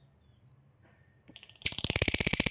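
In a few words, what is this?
lovebird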